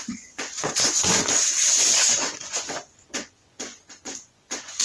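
Handling noise: a sheet of printer paper rustling and crackling in the hand, with irregular taps and clicks and short quiet gaps in between.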